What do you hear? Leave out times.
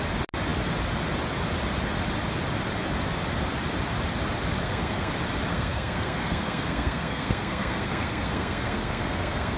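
Steady, even rushing noise of a large waterfall's falling water.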